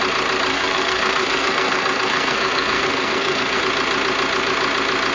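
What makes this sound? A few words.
diesel engine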